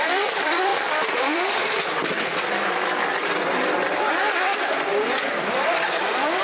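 Drift car engine revving hard with its pitch climbing again and again, several times a second, as the throttle is worked through a slide, over continuous tyre noise from the spinning rear wheels.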